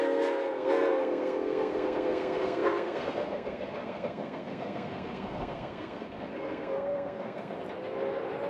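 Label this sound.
steam locomotive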